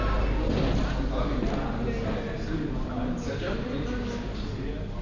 berlin, kurfürstenstraße, inside cafe einstein
soundscape of the interior of the cafe einstein in the early afternoon
soundmap d: social ambiences/ listen to the people - in & outdoor nearfield recordings
19 May 2009, 10:07